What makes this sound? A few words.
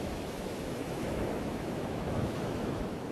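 water noise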